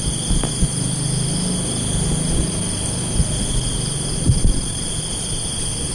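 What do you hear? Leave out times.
A steady high-pitched drone of several whining tones, like an insect chorus or electrical whine, under scattered soft bumps and knocks from the phone being handled.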